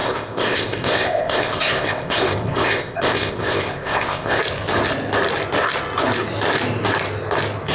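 Metal spoon stirring rava kichadi in an aluminium kadai, scraping and clicking against the pan in quick, uneven strokes as the roasted semolina is stirred into the boiling vegetable water.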